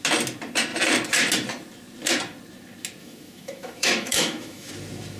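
Mayak-232 stereo cassette deck being loaded: a series of plastic clicks and clatters as a cassette goes into its holder, a knock, then two sharp clicks about four seconds in as a transport key is pressed. A faint steady hum of the tape mechanism starts just after.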